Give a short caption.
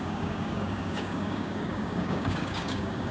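Engine of a tractor-loader with a wide snow pusher plow running steadily as the machine works and drives off.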